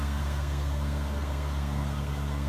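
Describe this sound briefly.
Aircraft engines heard from inside the cockpit in flight: a loud, steady low drone with several pitched tones that pulse slightly.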